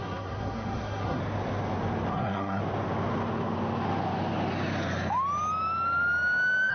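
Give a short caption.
Fire engine responding.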